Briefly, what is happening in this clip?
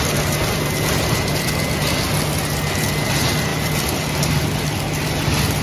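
Refrigerator recycling line machinery running steadily in the plant: a constant low hum under a dense, even clatter.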